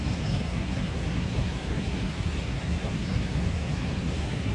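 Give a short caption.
Steady outdoor background hiss.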